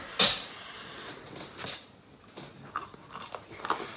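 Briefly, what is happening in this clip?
A person biting into and chewing a calzone close to the microphone.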